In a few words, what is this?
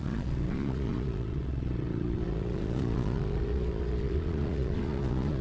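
motorcycle engine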